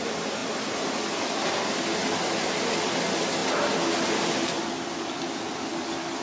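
Steady rushing kitchen noise with a faint hum under it, swelling slightly about three and a half seconds in.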